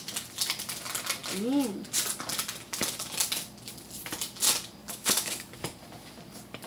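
Trading-card pack wrappers crinkling and cards being shuffled by hand as packs are opened and sorted, an irregular run of sharp crackles. A short hummed voice sound comes about one and a half seconds in.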